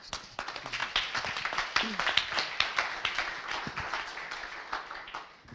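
Audience applauding: a dense patter of handclaps that thins out and fades away near the end.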